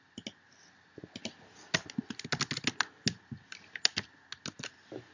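Computer keyboard and mouse clicks: a quick, irregular run of clicks and keystrokes that stops abruptly near the end.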